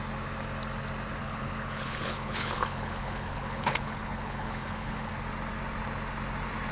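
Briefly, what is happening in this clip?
Senville Aura HFZ 12,000 BTU mini-split heat pump outdoor unit running at full heating capacity: a steady low compressor hum with the fan, heard up close at the compressor side.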